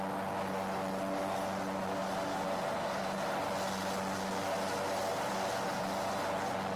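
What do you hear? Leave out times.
Irish Air Corps helicopter running on the ground, its turbine engines and rotor giving a loud, steady whine over a low hum.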